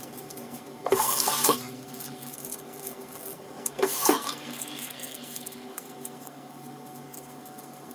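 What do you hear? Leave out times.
Bathroom sink tap water splashing in four short bursts as a razor is rinsed.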